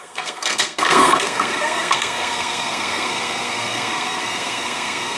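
A Sony SLV-740HF VHS VCR takes in a cassette with a clatter of its loading mechanism. Then its video head drum (cylinder) motor spins up with a rising whine and runs on with a steady hum. Nothing else in the transport starts, neither the capstan motor nor the reel check; this is the symptom of the machine's load-then-eject fault, whose most likely cause is a gummed-up friction clutch.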